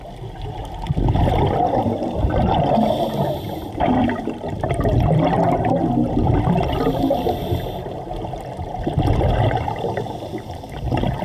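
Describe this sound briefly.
Scuba exhaust bubbles from a diver's regulator, heard underwater.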